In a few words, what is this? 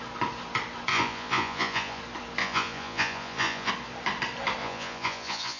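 spoon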